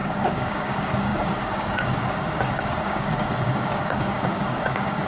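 A wooden spoon clicking and knocking against a saucepan as flour is stirred into melted butter for a roux: a scattering of short sharp ticks, the loudest about one and a half seconds in, over a steady low hum.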